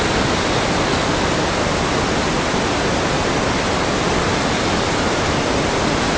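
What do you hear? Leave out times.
Steady, even hiss of background noise with no distinct sounds standing out.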